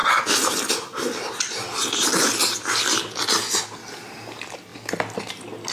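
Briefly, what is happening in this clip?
Close-miked eating of a spicy sauced sheep's head by hand: wet sucking and slurping at the meat and fingers.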